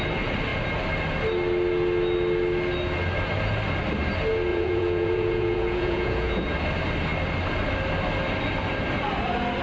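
A two-tone horn sounding long blasts, one just ending at the start and two more about three seconds apart, the last stopping about six and a half seconds in, over steady heavy machinery noise.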